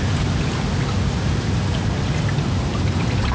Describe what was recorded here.
Panke, Berlin - at Panke waterside (small stream), children, crows. [I used the Hi-MD-recorder Sony MZ-NH900 with external microphone Beyerdynamic MCE 82]